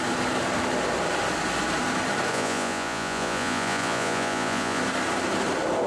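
Jeep Gladiator's 3.6-litre Pentastar V6 running at low speed, a steady sound as the truck creeps forward up onto a set of ramps.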